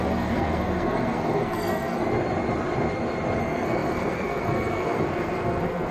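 Metal lathe running with a welded soil-auger screw turning in it: a steady mechanical drive noise with a faint high whine that fades out about five seconds in.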